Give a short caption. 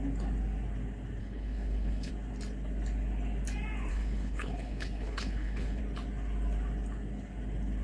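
Fingers mixing rice and curry on a steel plate: small wet squishes and scattered light clicks against the plate, over a steady low rumble.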